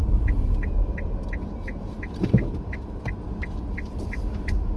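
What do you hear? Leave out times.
Car cabin noise: a low road rumble that fades as the car slows almost to a stop on a rough lane.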